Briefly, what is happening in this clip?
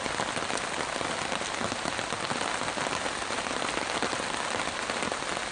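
Heavy rain falling on a nylon tarp shelter: a dense steady hiss of drops with fine, close drop hits.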